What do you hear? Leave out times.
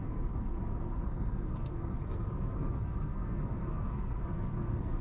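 Steady rumble of a car driving along a road: engine, tyre and wind noise.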